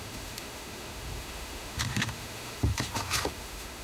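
A few footsteps on concrete with light metallic jingling, in two short runs about two seconds and three seconds in.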